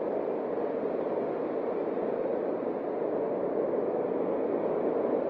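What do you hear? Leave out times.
The 'ocean' sound of a seashell held to the ear: a steady, muffled rushing hiss, which is surrounding noise resonating in the shell's hollow.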